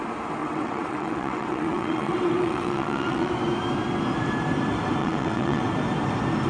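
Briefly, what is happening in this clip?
Jet airliner engines spooling up.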